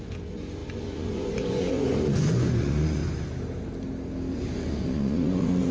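A motor vehicle engine running past, swelling to its loudest about two and a half seconds in and again near six seconds. Faint clicks of a spoon and fork on the plate sound now and then.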